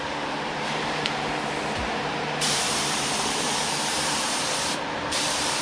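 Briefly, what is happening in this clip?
Air-driven gravity-feed paint spray gun spraying.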